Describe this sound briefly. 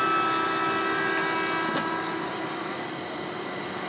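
Interior running sound of a Manyosen MLRV1000 low-floor tram in motion: steady rumble and hum, with whining tones that slowly rise and fall in pitch.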